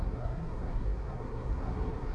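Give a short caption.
A car driving slowly on city streets: a steady low rumble of engine and tyre noise.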